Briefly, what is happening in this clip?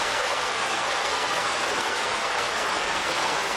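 Shallow rocky creek rushing and babbling over a riffle of stones, a steady, unbroken sound of running water.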